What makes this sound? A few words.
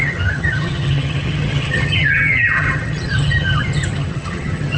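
songbird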